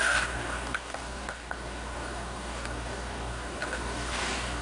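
Several sharp clicks in the first two seconds and a short rustle near the end, over a steady hiss and low hum. No calls.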